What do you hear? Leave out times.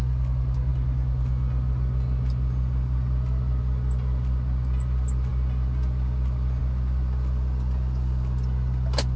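Scania truck's diesel engine droning steadily inside the cab as the truck drives off, a steady low hum.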